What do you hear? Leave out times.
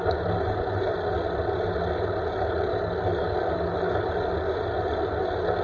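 Steady wind rush and road noise on a handlebar-mounted camera of a road bike riding at speed, with no breaks.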